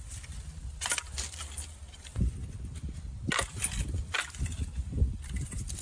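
Spine of a machete striking a bamboo pole to knock off its thin side twigs: a few sharp knocks and snaps, the loudest two close together a little past the middle.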